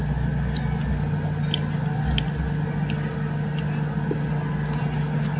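A steady low background hum, with a few faint, light clicks of small metal mod parts and screws being handled.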